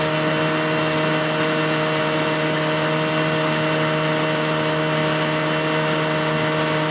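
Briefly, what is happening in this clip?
1964 Mercury Merc 110 two-stroke outboard motor running at a steady throttle and a steady pitch, driving a small boat along, with the rush of its wake and wind beneath the engine note.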